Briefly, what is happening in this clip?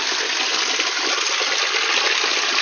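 Water from an old, still-working fountain splashing steadily into its pool, a continuous even rush with no breaks.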